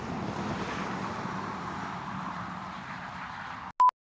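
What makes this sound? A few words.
soccer ball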